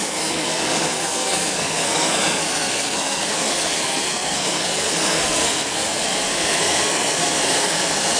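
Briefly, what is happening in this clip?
Compressed-air spray gun hissing steadily as it atomizes spray-chrome solution onto a metal plate.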